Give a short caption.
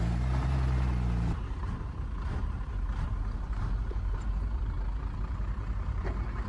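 Komatsu D20P bulldozer's diesel engine revving up and down repeatedly as the dozer works.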